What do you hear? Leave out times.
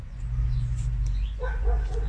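Scattered metallic clicks and rattles from hands working at the heater hoses in a car's engine bay, over a steady low rumble.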